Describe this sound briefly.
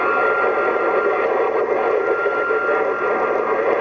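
Static and hiss from a Uniden HR2510 radio receiving a busy channel at 27.025 MHz, with a steady high whistle running over the noise.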